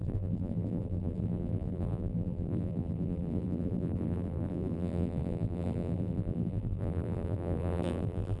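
Wind buffeting the microphone of a camera mounted on a moving bicycle: a steady, loud low rumble.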